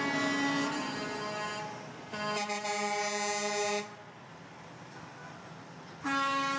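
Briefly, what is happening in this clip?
Air horns of big-rig trucks passing in a convoy, sounded over and over.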